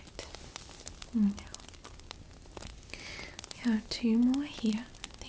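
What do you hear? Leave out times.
A woman's soft, quiet murmurs, too faint for words.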